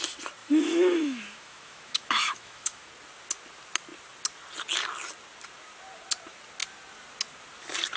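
A person eating soft, juicy red fruit: a short hummed 'mmm' that rises and falls in pitch about half a second in, then wet slurping bites and sharp lip-smacking clicks scattered through the rest.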